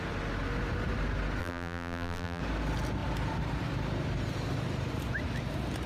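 Low rumble of a passing motor vehicle, swelling a second or two in and easing off near the end. Two short, rising high chirps sound near the end.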